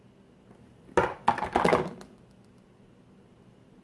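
A brief clatter of several sharp knocks and taps, about a second long starting about a second in, from handling hair-styling tools: a round brush and a flat iron being shifted and set down.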